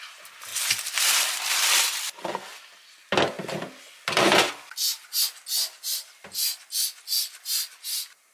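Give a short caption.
Repeated rubbing or scrubbing strokes.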